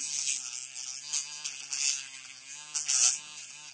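BellaHoot pen-style electric nail drill running with an emery bit, shaping an artificial nail tip. A steady motor hum with a hissy grinding that comes and goes as the bit meets the nail, then it cuts off suddenly just before the end.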